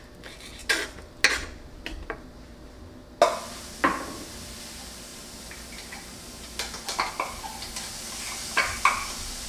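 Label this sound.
food chopper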